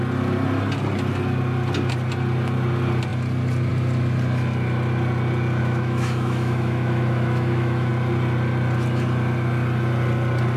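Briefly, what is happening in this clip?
Side-by-side UTV engine running steadily at low speed, heard from inside the cab, with scattered small clicks and rattles.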